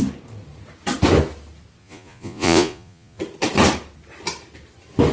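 Plastic-wrapped metal parts of a lat tower attachment being handled and lifted out of a cardboard shipping box: a series of short knocks and rustles about once a second, the loudest near the end.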